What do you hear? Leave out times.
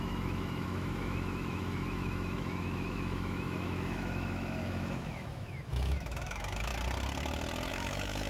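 Tractor diesel engines in a tug-of-war pull.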